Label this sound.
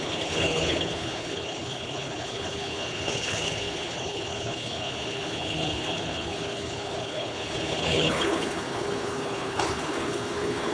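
vacuum cleaner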